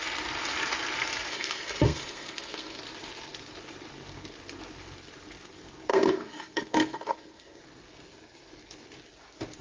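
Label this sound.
frying food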